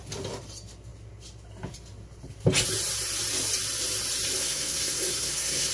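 Kitchen faucet turned on about three seconds in, water running steadily and loudly into the sink.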